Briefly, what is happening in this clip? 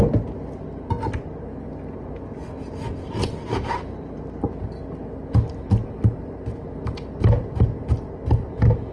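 Large kitchen knife cutting and chopping raw chicken on a wooden cutting board.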